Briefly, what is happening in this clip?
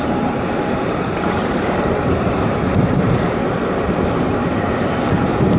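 Steady rumbling noise of a container ship and its harbour tug under way, with wind buffeting the microphone.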